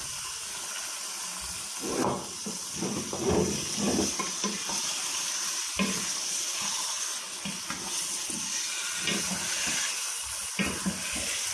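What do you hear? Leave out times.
Chicken pieces frying with onions in hot oil in a pot over high heat, a steady sizzling hiss as the chicken gives off its water.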